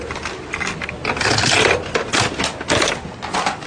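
Clear plastic cassette tape cases clicking and clacking against each other as hands sort through a stack of tapes, in an irregular run of sharp clicks with a scraping shuffle about one and a half seconds in.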